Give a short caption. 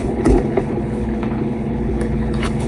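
Light clicks and scrapes of small hand tools working on a fiddle at the bench, over a steady background hum.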